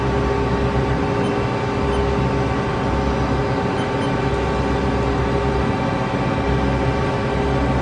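Steady hum of running shop machinery: a constant hiss with several held tones and a low rumble, unchanging throughout.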